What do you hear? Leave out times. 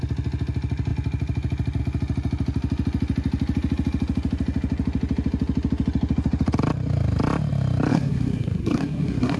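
Yamaha WR125X's 125 cc single-cylinder four-stroke engine idling steadily.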